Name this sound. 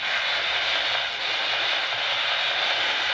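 static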